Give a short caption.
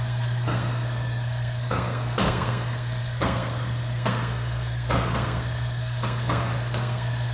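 Bifold hangar door closing: its lift motor runs with a steady hum while the door lowers.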